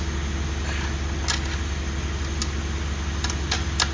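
Steady low mechanical hum throughout, with a few short sharp metallic clicks as a drum-brake shoe return spring is levered into place with locking pliers.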